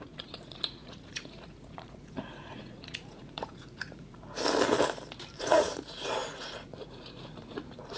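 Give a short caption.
A person chewing mouthfuls of mì Quảng noodles, with many small wet mouth clicks.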